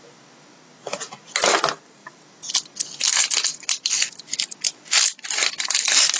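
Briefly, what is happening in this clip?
Plastic shrink wrap crinkling and tearing as a sealed trading-card box is unwrapped and opened, in irregular crackly bursts.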